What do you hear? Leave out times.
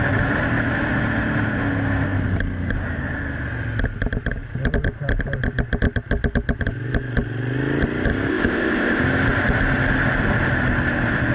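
Suzuki SV650's V-twin engine rising and falling in pitch as the motorcycle is ridden through bends, under loud steady wind noise on the camera microphone.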